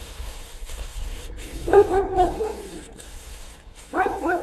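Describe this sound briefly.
Aerosol spray paint can hissing in repeated bursts with brief pauses between them as silver paint is sprayed onto sheet-metal parts.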